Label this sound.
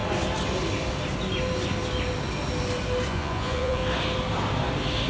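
animal call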